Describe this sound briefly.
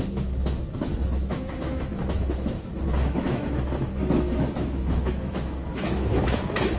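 Passenger train running along the line, heard from aboard at an open carriage window: a steady low rumble with the wheels clacking over the rail joints.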